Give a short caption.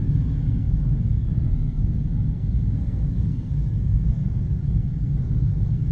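Steady low rumble of a car's engine and surrounding road traffic, heard from inside the car's cabin.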